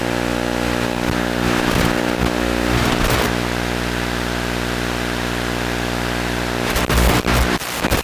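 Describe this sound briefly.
Steady electrical hum of several fixed tones.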